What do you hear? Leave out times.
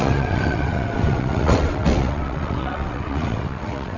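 Osaka Metro Midosuji Line train running into the station close by, its wheels clacking over rail joints in a long string of sharp clicks.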